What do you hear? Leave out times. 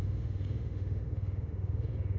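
Steady low engine-like rumble with a pulsing hum.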